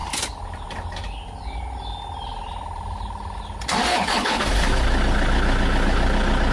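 A click, then about four seconds in the Toyota Kijang Innova's engine is cranked by the starter, catches after a brief crank and settles into a steady idle.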